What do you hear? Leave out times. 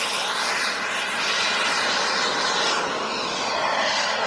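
King Tech gas turbine of a Carf Viper Jet RC model running at high power as the jet flies past: a loud rushing whine that swells and fades with the passes, its tone sweeping as it goes by.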